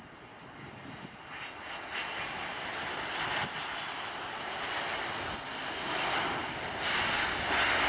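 Antonov An-225 Mriya's six turbofan engines on final approach, growing steadily louder as the huge jet passes low over the runway just before touchdown.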